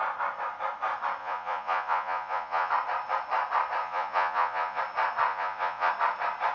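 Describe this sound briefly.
HO-scale model steam locomotive No. 1677 running with its onboard sound playing a steady, quick, even steam-chuff beat. It comes thin and tinny through the model's small speaker.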